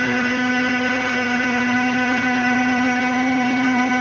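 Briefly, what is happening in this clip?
The 2.2 kW water-cooled spindle of a 6090 CNC router running at a steady pitch as it cuts circles out of metal sheet: a constant machine whine with a strong hum beneath it.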